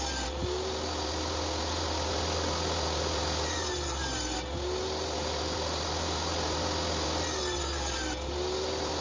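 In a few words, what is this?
power tool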